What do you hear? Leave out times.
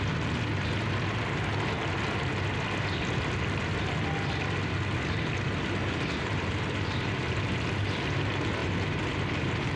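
A pot of chana dal with potatoes cooking on the stove: a steady low rumble with faint scattered ticks and pops.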